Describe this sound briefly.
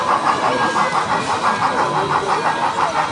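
HO-scale model steam locomotive running with a train of flat cars.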